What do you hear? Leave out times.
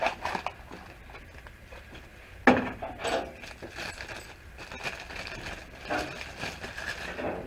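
A new ignition switch being taken out of its small cardboard box and handled.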